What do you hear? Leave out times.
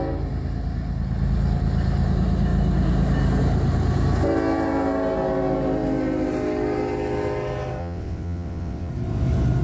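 GE GEVO diesel locomotives of a CN double-stack freight working hard in notch 8.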